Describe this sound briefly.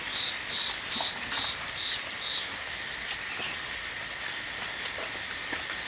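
Insects chirping in a wet, misty garden.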